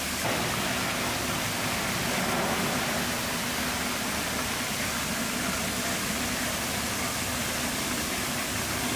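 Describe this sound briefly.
Fountain jet spraying steadily, its water splashing down onto the pond surface in a constant hiss.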